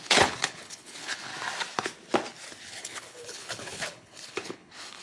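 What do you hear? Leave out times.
Paper or plastic packaging being crinkled and torn by hand, with scattered sharp clicks and taps.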